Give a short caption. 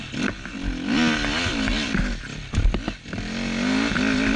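Dirt bike engine revving up and down as it is ridden, with wind noise on the microphone.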